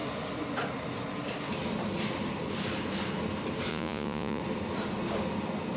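A large steel kettle of water at a rolling boil with bagels floating in it: steady bubbling over a low steady hum, with a short sharp clink or splash about half a second in.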